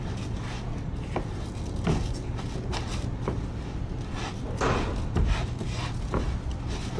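A cooking utensil stirring and tossing raw jasmine rice in a pan, giving irregular scrapes and knocks against the pan over a steady low hum, as the rice toasts in oil and chicken fat before the stock goes in.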